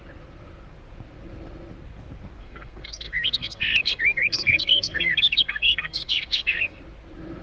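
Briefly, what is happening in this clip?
Barred warbler (Sylvia nisoria) singing: two bouts of fast, scratchy warbling.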